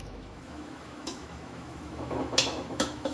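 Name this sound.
frying food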